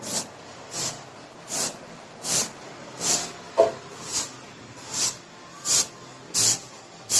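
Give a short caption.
Aerosol lubricant sprayed through a red straw into the bearing bushing of a motorcycle starter motor's end cap, to make it turn freely.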